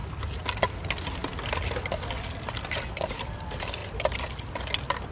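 Metal spoon clinking and scraping against a stainless steel mixing bowl as raw crab pieces are tossed in a wet dressing, with irregular clinks throughout. A steady low rumble sits underneath.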